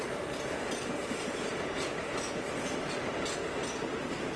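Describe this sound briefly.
New York City subway train of R160 cars running past on an elevated steel viaduct.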